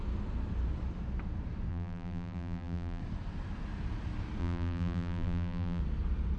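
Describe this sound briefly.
Street ambience with a steady low traffic rumble from road vehicles.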